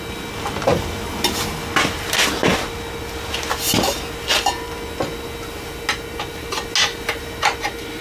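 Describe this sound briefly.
About a dozen light clicks and knocks at uneven spacing from hand work on a Yamaha V-Star 1300's front forks and their pinch bolts.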